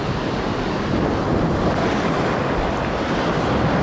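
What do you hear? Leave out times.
Sea waves washing in steadily, with wind blowing on the microphone.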